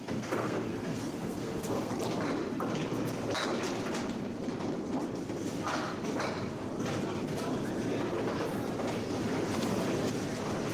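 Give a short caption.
Candlepin bowling alley din: a ball rolling down a wooden lane and pins being knocked, with a few sharp knocks, over a steady loud hubbub of voices and machinery.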